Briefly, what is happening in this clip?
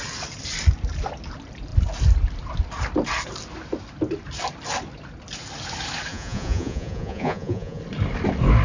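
Freshwater hose spraying into the open powerhead of a small outboard motor, water splashing off it, rinsing out sand the motor took in when the dinghy capsized in the surf.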